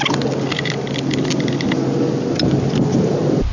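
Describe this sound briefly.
Small clicks, taps and rubbing as a rubber fuel hose is worked onto the fuel tank's outlet by gloved hands and pliers.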